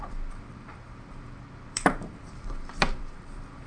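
Small metal hand tools, scissors and steel tweezers, being handled and set down. Two sharp clicks come about a second apart.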